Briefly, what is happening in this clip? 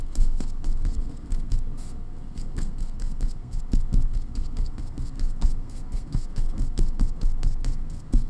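Flat paintbrush dabbing and stroking acrylic paint onto paper: a quick, irregular run of small scratchy taps and brushes of the bristles.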